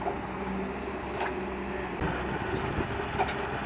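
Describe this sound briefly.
Diesel engine of a Doosan 140W wheeled excavator running steadily under load as it digs, with a few sharp knocks.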